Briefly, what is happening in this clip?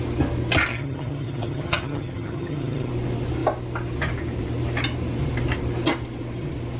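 Dishes being handled and set down.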